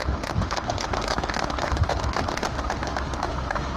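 A small group of people clapping their hands, many uneven claps a second.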